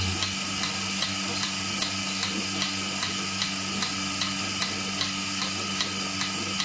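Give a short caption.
Milking machine running on a cow: a steady hum from the vacuum pump with the pulsator's regular ticking.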